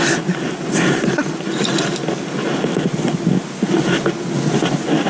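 Fly line being stripped in by hand and a knit sleeve rubbing close against the microphone while a small hooked trout is played: irregular scraping and rustling with scattered light clicks.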